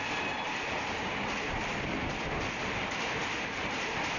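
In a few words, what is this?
train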